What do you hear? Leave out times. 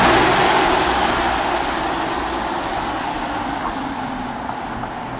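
A car passing close by on a wet street, its tyres hissing on the wet road over a low engine note.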